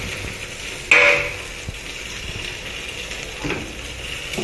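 Chopped onion and tomato frying in hot oil in an aluminium pressure cooker, a steady sizzle, stirred with a steel spoon. One sharp metallic clank rings out about a second in, with lighter knocks near the end.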